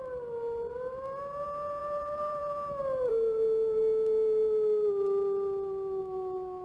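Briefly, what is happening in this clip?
A wolf howling: one long call that rises into a steady note with a slight dip and recovery.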